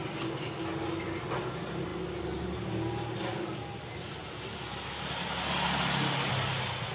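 Steady low background engine and traffic noise that swells and fades about five and a half seconds in, with one sharp click near the end.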